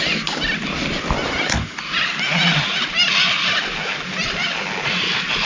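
A sharp single click from a baitcasting reel about one and a half seconds in, typical of the reel engaging as the handle is turned after a cast. Faint bird calls chirp in the background.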